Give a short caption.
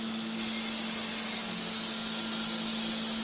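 Handheld gas torch flame hissing steadily as it heats a bronze piece, over a steady low hum.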